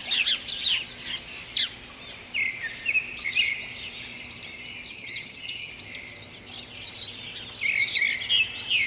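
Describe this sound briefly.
A dense chorus of many birds chirping without a break.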